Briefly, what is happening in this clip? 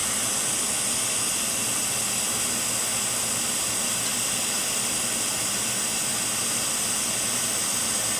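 Hot air rework station blowing a steady hiss onto a circuit board to reflow the solder under a replacement chip.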